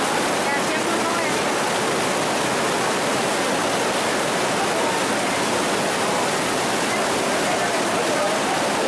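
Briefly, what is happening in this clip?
Heavy downpour with rainwater rushing down a flight of stone steps like a waterfall: a loud, steady rush of water.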